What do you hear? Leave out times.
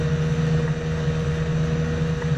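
Engine and pusher propeller of an ultralight flying-boat trike droning steadily in cruising flight.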